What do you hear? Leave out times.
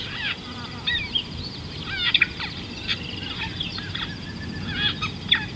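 Wild birds calling in a busy chorus of short, sharp notes and chattering runs, over a thin steady high-pitched whine.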